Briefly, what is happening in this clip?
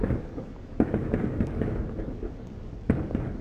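Fireworks display.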